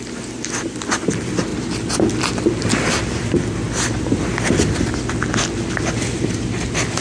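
Labradoodle puppies licking, mouthing and nibbling at a hand and shuffling against it: scattered, irregular soft clicks, smacks and taps.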